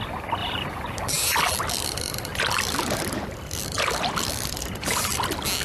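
Oar strokes in lake water from a small wooden rowboat: a swish and splash about once a second. A repeated high chirp is heard at first and stops about a second in.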